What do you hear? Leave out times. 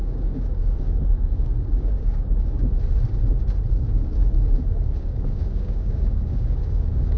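Steady low road and tyre rumble from a BMW i4 M50 electric car driving along, with no engine note.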